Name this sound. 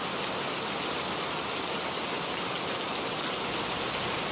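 rain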